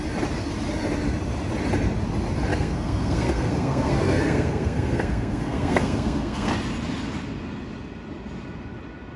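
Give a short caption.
Double-stack intermodal freight train rolling past at close range: steel wheels clacking over the rail joints in a steady clickety-clack over a dense rumble.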